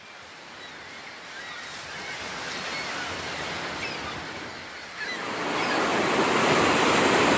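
Sea waves breaking against rocks, fading in and growing louder, with a bigger surge of surf about five seconds in.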